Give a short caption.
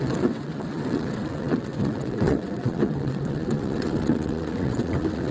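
Rain drumming on a car's roof and windshield, heard from inside the cabin: a dense patter with many sharp, irregular drop impacts over a steady low hum from the car.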